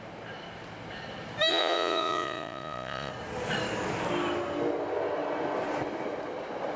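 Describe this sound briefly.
NJ Transit commuter train led by an ALP-45DP locomotive running through a station at speed.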